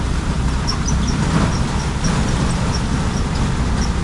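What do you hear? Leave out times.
Mechanical rice thresher running steadily: a low machine drone with the rustle of straw and grain going through it. Short high squeaks recur irregularly throughout.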